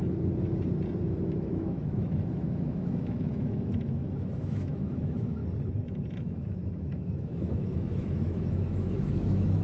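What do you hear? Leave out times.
Minivan driving along the road: steady engine running and road rumble.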